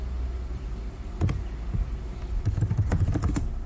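Keystrokes on a computer keyboard: one click about one and a half seconds in, then a quick run of several keystrokes near the end, typing a short word into a browser's address bar. A steady low hum runs underneath.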